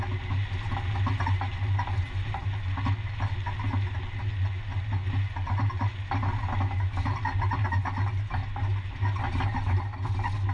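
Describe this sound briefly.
Pickup truck towing a lawn-care trailer along a road: a steady low drone of engine and road noise, unchanging throughout.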